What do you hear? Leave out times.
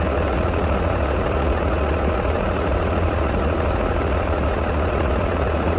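International MaxxForce DT inline-six turbodiesel in a 2012 IC CE school bus idling steadily after a cold start, with no revving.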